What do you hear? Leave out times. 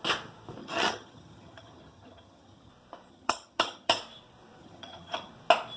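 Scattered light metallic clicks and taps from engine parts and hand tools being handled while pistons and cylinders are fitted to an air-cooled VW engine.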